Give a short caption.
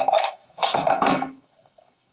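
Hand work on the Gotek floppy emulator's plastic case: a small screwdriver backing out the case screws, with intermittent scrapes, clicks and small clattering taps of screws and plastic, coming in short bursts with brief pauses.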